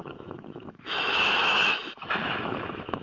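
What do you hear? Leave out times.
A surface-supplied diver breathing through his demand regulator, heard over the dive comms.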